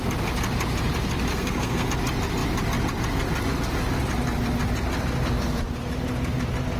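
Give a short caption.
Balkar B-525 combine harvester running steadily while cutting and threshing finger millet: its engine and threshing machinery give a loud, constant drone under working load.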